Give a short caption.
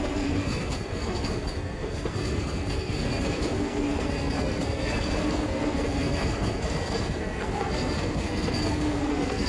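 Vande Bharat Express electric train set running past at speed close by: a steady rush of wheel and rail noise with clickety-clack.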